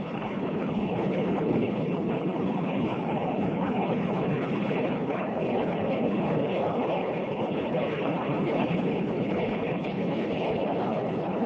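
Union Pacific Big Boy 4-8-8-4 articulated steam locomotive hauling a freight train past, a steady even train noise from the engine and rolling cars with no distinct beat.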